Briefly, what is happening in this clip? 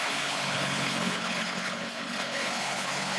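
Reciprocating saw with a drywall-cutting blade running and cutting through drywall. It runs in three long stretches.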